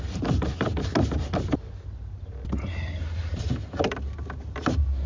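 Plastic lower dashboard trim of a Corsa E being unscrewed and pulled loose by hand: a run of clicks and knocks, the sharpest about a second in and a few more near the end, over a low steady hum.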